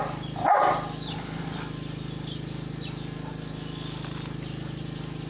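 A Rottweiler barking twice at a goat, two loud short barks about a second apart. Faint bird chirps follow over a steady low hum.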